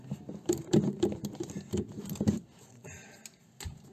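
Quick, irregular metallic clicks and taps of a hand spanner turning the loosened 12 mm bolt on a convertible-roof hydraulic line fitting. They stop about two and a half seconds in, followed by quieter handling and a single low thump near the end.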